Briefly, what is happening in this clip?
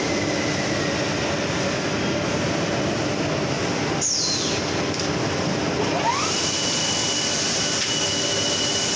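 Plywood double sizer machine running with its trimming saws cutting thick plywood.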